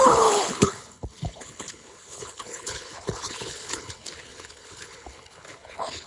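A bicycle splashes into a muddy puddle, with a short shout over it at the start. Then come scattered knocks and footsteps on wet gravel.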